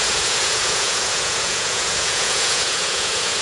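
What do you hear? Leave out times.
Sea surf washing steadily onto the beach in shallow water, with a faint low hum underneath.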